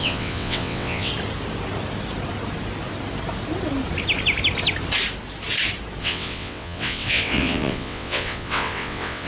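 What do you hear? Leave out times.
Small songbirds chirping.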